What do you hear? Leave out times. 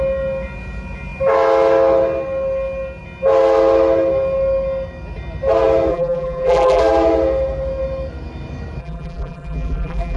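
Air horn of an approaching Coaster F59PHI diesel locomotive sounding a series of chord blasts for the grade crossings.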